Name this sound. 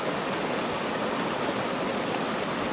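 stream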